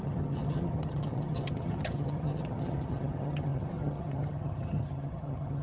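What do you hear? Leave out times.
Steady low engine and tyre rumble inside the cab of a pickup truck driving slowly over a rough grass field, with frequent light rattles and clicks as it bumps along.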